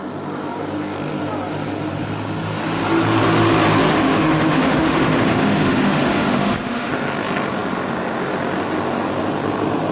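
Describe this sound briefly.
A pack of dirt-track racing karts running laps, their small engines at high revs.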